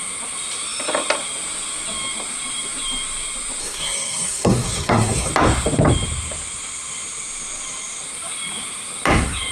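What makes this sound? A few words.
chicken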